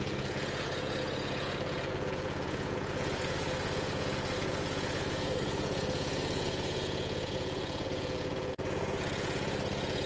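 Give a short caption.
Coleman mini bike's single-cylinder small engine idling at a steady speed while its idle is being adjusted.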